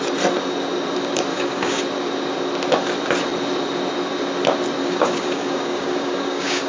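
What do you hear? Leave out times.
Chef's knife cutting through firm, chilled fudge and knocking on a wooden cutting board: about ten short, sharp knocks.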